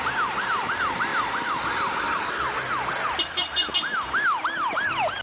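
Ambulance siren sweeping quickly up and down in pitch, about two and a half cycles a second, over road noise; it cuts off suddenly near the end.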